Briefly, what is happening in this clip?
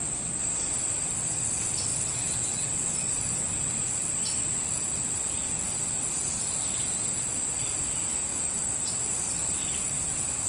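Insect chorus trilling steadily at a high pitch, with scattered short chirps and a few light ticks over it.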